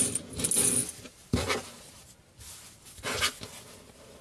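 Paper tissues being pulled out and handled, with rustling in the first second, a sharp short rustle about one and a half seconds in, and a fainter one a little after three seconds.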